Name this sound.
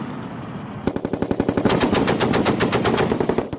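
machine gun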